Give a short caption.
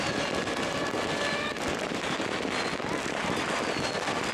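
New Year's fireworks and firecrackers going off in great numbers across a city: a dense, continuous crackle of pops and bangs with no break, with a few faint high whistles now and then.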